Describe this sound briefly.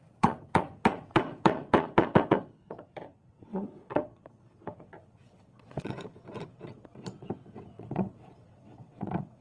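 Knocks and strikes on wood from hand woodworking.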